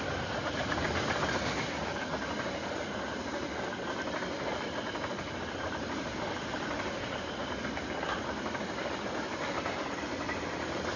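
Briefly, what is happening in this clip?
A fast train passing close by: a loud, steady rumble and rattle of wheels on the rails throughout.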